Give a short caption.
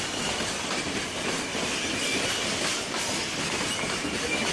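Freight train pulling slowly out of a freight terminal, wheels clicking over rail joints.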